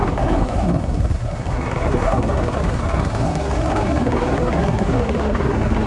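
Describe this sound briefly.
Loud, steady helicopter rotor and turbine noise heard from inside the cabin, with wind rushing in at the open door.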